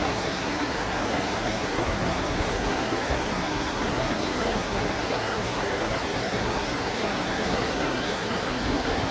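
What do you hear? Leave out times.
Water pouring over a low concrete weir and churning in the pool below.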